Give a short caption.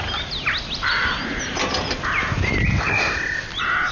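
Kubota L3200 compact tractor's diesel engine running.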